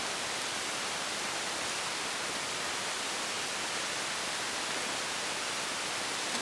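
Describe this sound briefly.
A steady, even hiss of static-like noise, with one brief short sound rising above it late on.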